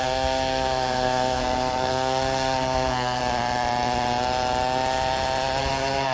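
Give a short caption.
Stihl 070 two-stroke chainsaw running at full throttle as it rips lengthwise through a log to cut boards, its engine note wavering slightly under load.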